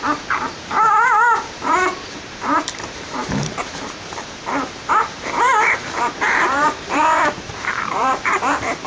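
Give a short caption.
A litter of week-old puppies whimpering and squeaking in many short cries as they jostle each other.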